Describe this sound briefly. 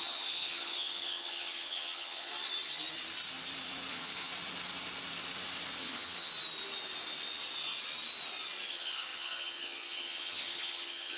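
Table saw running and cutting pine boards, a loud steady whine whose pitch wavers as it cuts.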